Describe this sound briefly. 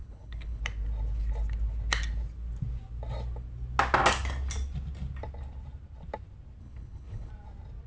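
Hands handling the plastic parts of an LED bulb, pushing wires into its screw-base cap and fitting the cap to the housing: scattered clicks and knocks of hard plastic.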